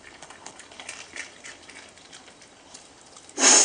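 Small dog chewing a treat: faint, scattered crunching and mouth clicks. Near the end, a short, loud hiss-like rush of noise.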